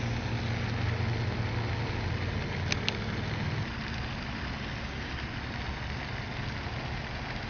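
Steady wind noise on the camera microphone with a low rumble, by a pond, with two light clicks in quick succession about two and a half seconds in.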